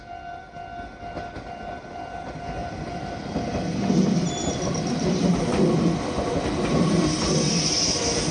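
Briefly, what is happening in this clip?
Meitetsu 5700 series electric train passing over a level crossing.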